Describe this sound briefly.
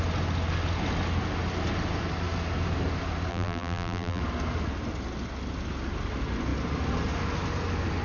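Heavy diesel engine of earth-moving machinery running steadily at work.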